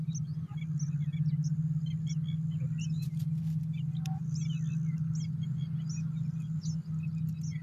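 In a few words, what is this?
bird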